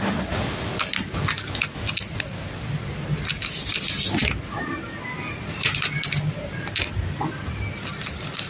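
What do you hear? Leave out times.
Cockatiel grinding its beak: faint, irregular crunchy clicks, the sign of a relaxed, drowsy bird.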